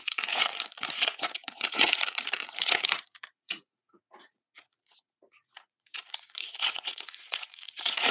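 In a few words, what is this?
card pack wrapper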